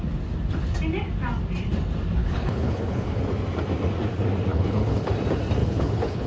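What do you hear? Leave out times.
Inside a city streetcar under way: the steady low rumble of the running car.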